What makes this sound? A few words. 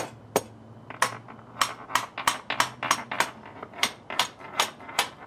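hammer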